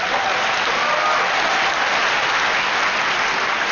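Audience applauding: a steady wash of many hands clapping that swells up at the start and holds.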